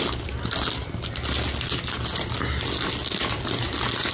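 Plastic mailer wrapped in packing tape crinkling and tearing as it is cut and pulled open by hand, with a few sharp clicks in between.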